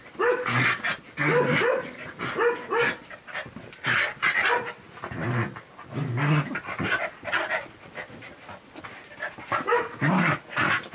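Dogs play-wrestling on a bed, giving short growls and yips in irregular bursts with panting between them.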